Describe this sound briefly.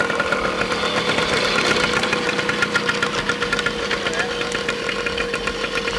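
Small Yamaha youth four-wheeler's engine running at a steady pitch with a rapid putter as it is ridden across grass.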